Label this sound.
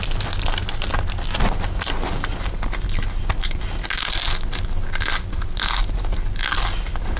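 chewing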